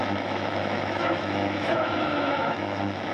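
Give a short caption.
A 1935 RCA Victor T6-1 tombstone radio giving AM broadcast-band static and hiss with a steady low hum as its dial is tuned between stations.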